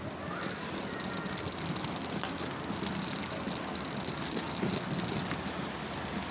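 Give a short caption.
Bicycle rolling along a road.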